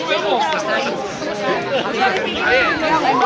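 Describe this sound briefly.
Crowd chatter: several people talking at once, their voices overlapping.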